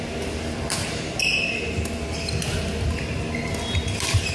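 Badminton rally: rackets strike the shuttlecock three times, about a second and a half apart, with court shoes squeaking on the floor between hits. A steady low hum runs underneath.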